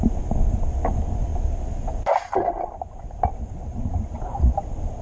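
Muffled underwater noise with a few faint clicks, and a sudden loud thump about two seconds in: a rubber-powered Abellan Denton 120 speargun firing its 8 mm shaft underwater.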